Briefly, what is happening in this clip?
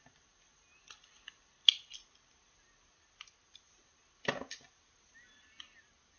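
Scattered small clicks and taps of steel tweezers against the brass housing of a Sargent lock cylinder as pins and springs are picked out of it, one sharper click a little before the midpoint.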